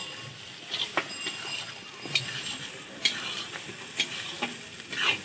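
Metal spatula scraping and knocking around a large metal kadai while thick spice masala sizzles in hot oil, the strokes irregular, about one a second.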